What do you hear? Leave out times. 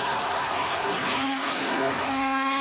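Holden VR Commodore's 3.8-litre V6 held at high revs in a burnout, its spinning rear tyres screeching and smoking.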